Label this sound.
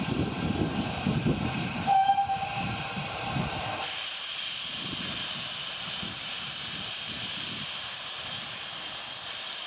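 steam railmotor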